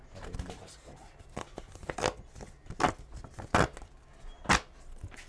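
A thin paper PIN mailer being torn and unfolded by hand: several short, sharp paper rips and crinkles, the loudest two near the end.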